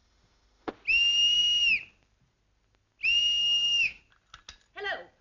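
A whistle blown in two long, steady, high blasts, each just under a second, with a short pause between them. A brief voice-like sound follows near the end.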